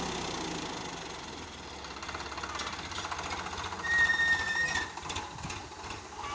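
Sonalika 740 DI tractor's diesel engine running steadily at full speed with a rapid, even beat as the tractor drives over paddy straw to thresh it. About four seconds in, a high whistle-like tone sounds for about a second, briefly louder than the engine, with a shorter one near the end.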